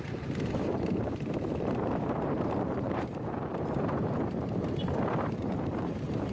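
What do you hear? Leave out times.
Wind buffeting the microphone over the steady running noise of a moving vehicle.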